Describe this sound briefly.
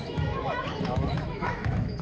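A basketball bouncing repeatedly on a sports hall floor during play, with players' voices calling out across the hall.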